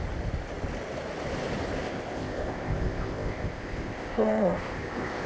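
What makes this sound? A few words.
ocean waves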